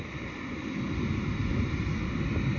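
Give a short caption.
UPS Boeing 767 freighter's twin jet engines running as the aircraft rolls past on the ground.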